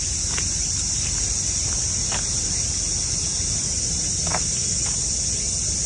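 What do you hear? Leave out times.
Steady high-pitched insect chorus over a low rumble.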